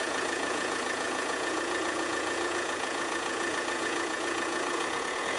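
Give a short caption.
Alfa Romeo 1.9 JTDm 16v four-cylinder common-rail turbodiesel idling steadily, with a thin steady whine over the engine noise.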